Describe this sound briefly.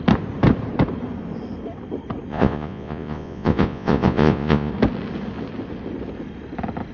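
Fireworks display: aerial shells going off in quick volleys of sharp bangs.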